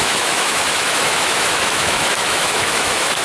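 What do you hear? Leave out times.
Flash floodwater rushing past and around a stranded car, with rain falling: a steady, loud wash of water noise.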